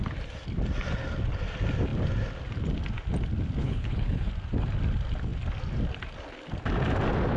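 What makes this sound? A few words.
wind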